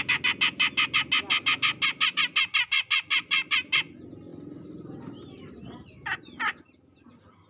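Grey-cheeked bulbul (cucak jenggot) giving a fast, even rattling chatter of about six or seven notes a second for some four seconds. Near the end it gives two short, sharp calls.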